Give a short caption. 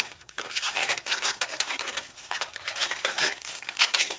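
Inflated 260 latex modelling balloon squeaking and rubbing under the hands as it is twisted and bent into shape, in many short, uneven bursts.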